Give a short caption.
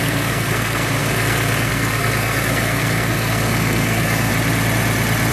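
Nissan straight-six engine idling steadily. It is heard first over the open engine bay, with a hissy upper layer.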